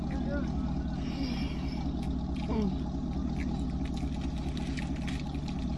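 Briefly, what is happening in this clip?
Steady low drone of a car engine idling, heard from inside the cabin.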